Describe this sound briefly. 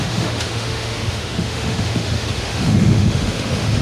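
Heavy rain drumming on a car's roof and windscreen while driving, over a steady low drone from the engine and tyres.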